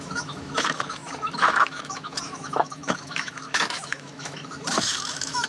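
Small makeup and hair items being handled and set down in a vanity drawer: rustling with scattered light knocks and clatters, a longer rustle near the end.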